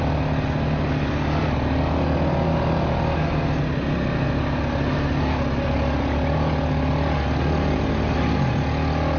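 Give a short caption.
ATV engine running steadily while riding on a dirt trail.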